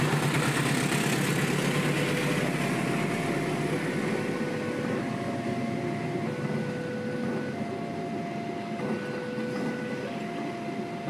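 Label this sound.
level crossing alarm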